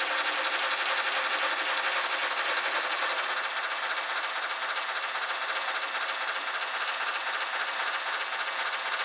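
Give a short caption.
CNC vertical machining centre running, its right-angle milling head spinning a cutter at a workpiece clamped in a vise: a loud, continuous machining whirr with a steady hum.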